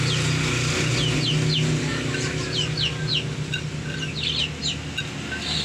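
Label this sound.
engine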